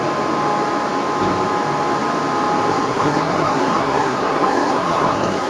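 SNK RB-4VN double-column five-face machining center running: a steady mechanical hiss with a whine of several steady tones that stops about five and a half seconds in.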